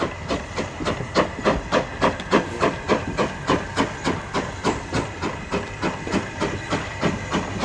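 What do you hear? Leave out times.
Steam locomotive exhaust chuffing in a regular beat over a steady steam hiss, growing steadily louder.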